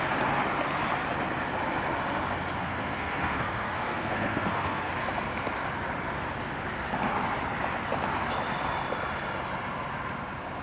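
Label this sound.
traffic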